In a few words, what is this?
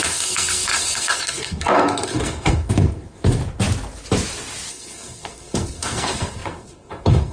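spray can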